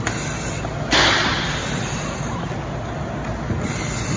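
Firefighter breathing through an SCBA mask regulator, the inhalations coming as soft hisses in a slow rhythm. About a second in there is a sudden louder burst of noise that fades away over about a second.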